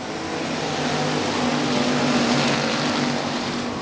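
Several dirt-track Factory Stock race cars running laps together, their engines blending into one steady racket that swells about halfway through as the pack passes and then eases off.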